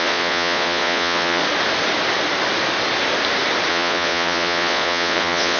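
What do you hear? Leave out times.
Rushing water running in a steady, even hiss with no breaks. About eight short, high ticks are scattered through it.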